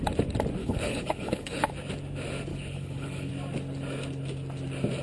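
Quick footsteps on dirt and the knock and rattle of gear as players run, then a steady low hum from about halfway through.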